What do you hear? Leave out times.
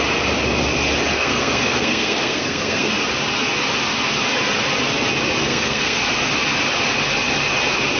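Steady machine noise with a constant high-pitched whine running through it.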